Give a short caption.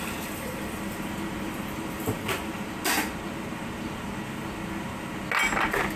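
A few sharp clinks of a kitchen utensil against a wok.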